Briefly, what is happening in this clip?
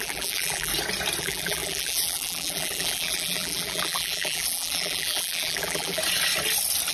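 Water running steadily from a tap.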